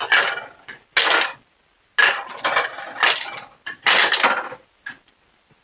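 Kitchen knife scraping and clattering on a granite countertop while it saws open a plastic-wrapped sleeve of crackers, the wrapper crinkling. The sound comes in short irregular bursts, with a longer busy stretch in the middle.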